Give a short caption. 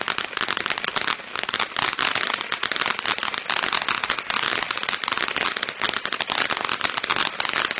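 Weco Color Engine ground fountain (a volcano) burning.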